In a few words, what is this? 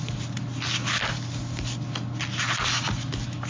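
book pages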